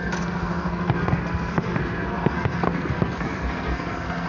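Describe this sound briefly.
Aerial fireworks shells bursting.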